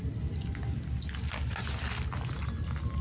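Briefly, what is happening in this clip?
Leaves and plant stems rustling and crackling as a pig-tailed macaque pounces into the undergrowth and forages.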